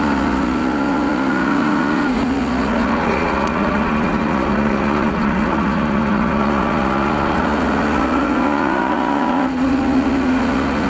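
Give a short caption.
Aprilia RSV4's V4 engine at high revs, pulling hard through the gears with three quick upshifts.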